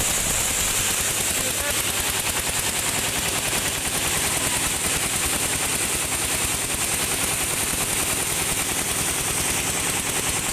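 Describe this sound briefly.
Single-cylinder diesel engine of a two-wheel tractor running steadily under load, belt-driving a coffee huller that is milling dried coffee cherries. Its rapid firing beats mix with a steady high hiss and rattle from the huller.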